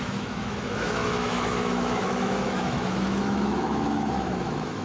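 Road traffic: a motor vehicle's engine driving past on the adjacent road, growing louder about a second in and easing off near the end, over steady traffic noise.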